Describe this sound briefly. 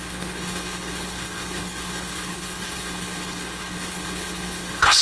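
Steady electrical mains hum with a low buzz and hiss, unchanging throughout.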